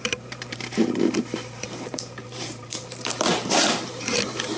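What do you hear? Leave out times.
Clear plastic film wrapped around a cardboard box being picked at and torn by hand: scattered scratches and crinkles.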